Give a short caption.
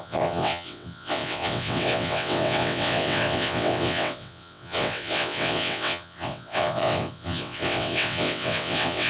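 Kitchen utensil work in a bowl: long stretches of scraping and stirring with short pauses and a few sharp clinks or knocks.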